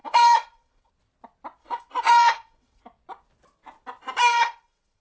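Hen clucking, with three loud drawn-out squawks about two seconds apart and short clucks in between, in a clean recording with no background noise.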